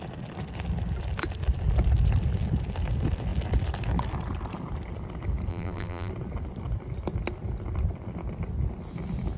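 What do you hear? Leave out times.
Camp cooking.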